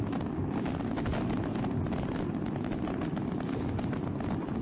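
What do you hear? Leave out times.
Fireworks display.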